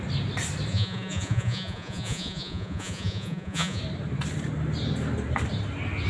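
Small birds chirping now and then over a steady low rumble, with a few scattered clicks and knocks.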